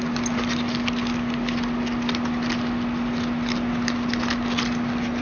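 Baseball trading cards being handled and leafed through: soft rustling with many small, irregular clicks, over a steady low hum.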